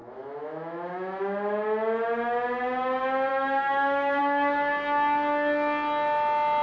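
Siren winding up from silence, its pitch rising steadily over about six seconds and then holding a steady wail.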